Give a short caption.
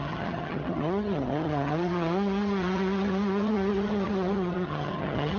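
Yamaha YZ125 two-stroke motocross engine under hard throttle, heard from on the bike over a rush of wind noise. It runs loud and holds a steady high pitch for stretches.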